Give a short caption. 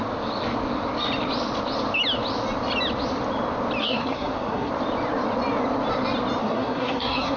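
Rose-ringed parakeet giving short, high, sweeping calls.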